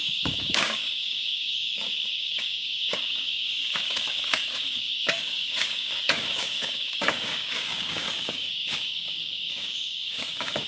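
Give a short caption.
A steady, shrill drone of insects that does not change in pitch or level. Scattered clicks, snaps and rustles sit on top of it.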